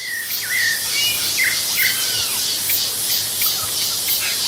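Birds whistling and calling, including a couple of slow arching whistles, over insects chirping in a steady high pulse about twice a second; the sound fades in at the start.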